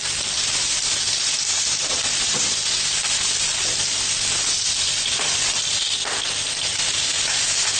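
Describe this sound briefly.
Lightly oiled salmon steaks sizzling on a hot ribbed grill plate, a steady hiss as they sear grill marks. Occasional brief clicks and scrapes come from the metal spatula and the steaks being moved on the grill.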